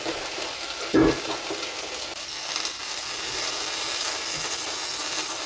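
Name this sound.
frying food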